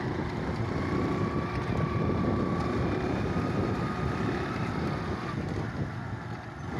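Small motorcycle being ridden, its engine running steadily under loud wind buffeting on the microphone.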